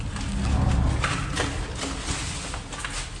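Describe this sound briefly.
Footsteps scuffing and rustling over dry leaves and debris in a concrete drain tunnel, with irregular knocks.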